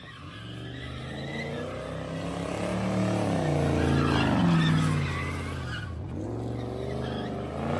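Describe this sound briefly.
A car doing donuts: its engine revs up and falls back again and again, about a dozen times, while the rear tyres skid and squeal on the asphalt.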